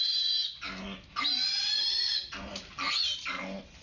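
Piglet squealing while held and handled: long, shrill squeals, about four in a row with short breaks between them.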